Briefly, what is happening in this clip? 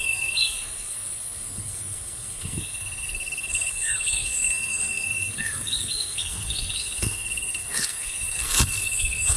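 Field ambience of insects and birds: a steady high-pitched insect whine and a rasping insect trill that comes and goes in long stretches, with birds giving short falling chirps. A few soft knocks sound through it.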